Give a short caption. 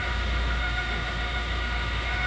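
A steady high motor whine with several even overtones over the low drone of a boat's engine.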